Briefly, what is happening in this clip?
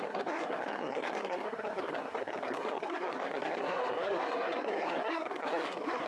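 Wind buffeting the microphone on the open deck of a moving ship.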